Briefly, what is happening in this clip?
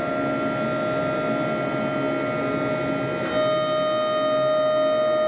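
Ship's deck crane machinery running, heard inside the operator's cab: a steady whine with several tones over a hum.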